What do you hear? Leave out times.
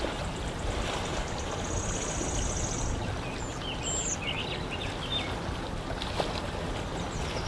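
Lakeshore ambience: a steady wash of lapping water and wind.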